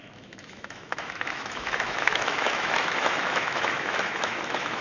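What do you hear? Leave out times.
Audience applauding.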